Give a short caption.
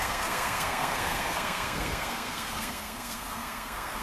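Mixed freight train passing close by, hauled by an electric locomotive.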